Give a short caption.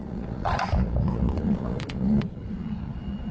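Kitchen handling noises: a few light clicks and knocks and brief rustles as salt is shaken into a bowl and things are moved about, over a steady low hum.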